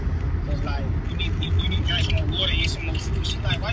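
Steady low rumble inside a car's cabin, with faint, indistinct voices over it.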